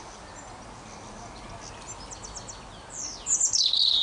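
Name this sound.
bird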